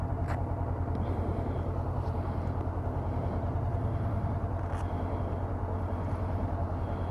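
Honda CB500X's parallel-twin engine idling steadily while the motorcycle stands still, with a faint click about half a second in and another around five seconds.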